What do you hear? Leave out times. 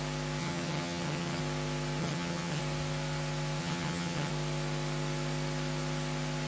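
Steady electrical mains hum in the recording, a buzz made of several even tones, under a layer of hiss.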